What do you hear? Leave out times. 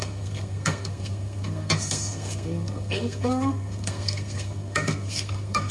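Metal potato masher knocking and scraping against a stainless steel pot while mashing boiled potatoes, in irregular strokes.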